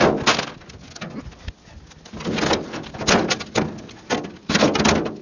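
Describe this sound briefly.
Sheet metal of a stripped gas dryer cabinet clattering and scraping as it is handled.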